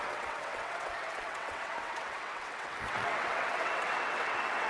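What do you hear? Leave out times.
A large church congregation applauding.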